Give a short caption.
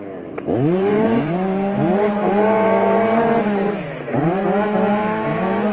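Two-stroke chainsaw run in repeated bursts at full throttle: its pitch sweeps up as the throttle opens, holds high, and drops when it eases off.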